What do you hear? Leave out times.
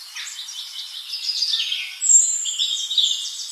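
Small birds singing: a chorus of chirps, trills and short whistles, all high-pitched with no low sound at all. It comes in louder bursts with quieter stretches between.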